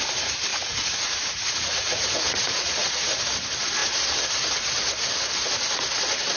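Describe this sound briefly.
Steady rustling of a thin plastic bag worn over the hand as long bolts are screwed in by hand, with a couple of faint clicks.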